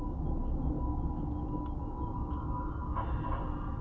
Florac, France - Antenna drones
This is a very big antenna, supported by cables. This is the invisible drone sounds of the wind, recorded with contact microphones.
Used : Audiatalia contact miscrophones used mono on a cable.
29 April 2016